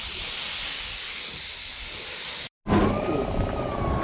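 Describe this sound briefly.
Compressed-air paint spray gun hissing steadily as it sprays paint.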